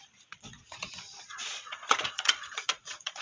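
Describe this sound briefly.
Plastic case and parts of an old cassette radio being handled and pulled apart by hand: scattered clicks, knocks and scraping.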